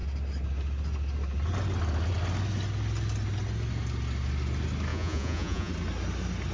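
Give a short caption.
Honda side-by-side UTV's engine running under way, heard from the driver's seat, with tyre and road noise. The engine note steps to a new pitch a few times as it drives.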